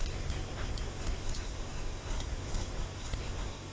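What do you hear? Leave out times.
Computer mouse buttons clicking at irregular intervals while edges are selected in 3D software. Under the clicks runs a steady low electrical hum.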